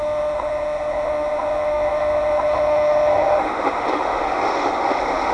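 Sony ICF-SW35 shortwave radio's speaker playing the 5 MHz time-signal broadcast through static: a steady tone with faint ticks once a second. The tone stops about three seconds in, leaving hiss with the faint second ticks.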